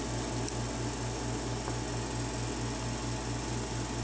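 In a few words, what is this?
hum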